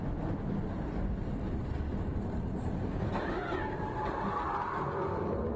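Expedition Everest roller coaster train running along its track: a loud, steady rumble, with a higher wavering sound over it for about two seconds past the middle.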